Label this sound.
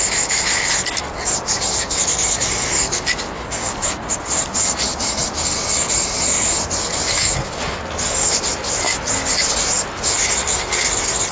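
spray paint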